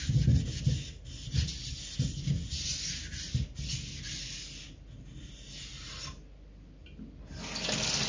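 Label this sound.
whetstone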